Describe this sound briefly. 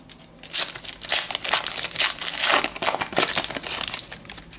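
Foil trading-card packet being crinkled and torn open by hand.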